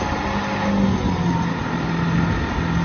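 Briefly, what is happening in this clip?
1997 Massey Ferguson 253 tractor's 57 hp Perkins diesel running as the tractor is driven.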